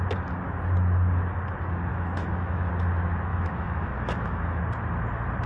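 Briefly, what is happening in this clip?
Steady outdoor background hum: a low drone over a wash of noise, with scattered faint ticks.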